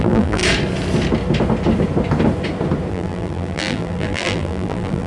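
A canvas and a pour-painting turntable being lifted and shifted on a tabletop: a loud clattering knock about half a second in, scattered light taps, and two sharp knocks close together about four seconds in.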